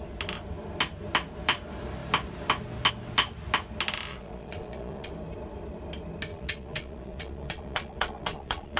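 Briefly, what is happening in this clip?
Hand hammer striking a red-hot round steel bar on an anvil, bending it to shape.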